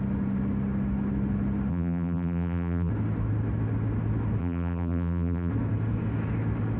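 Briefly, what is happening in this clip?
A car driving at highway speed, heard from inside the cabin: a steady engine drone over road noise.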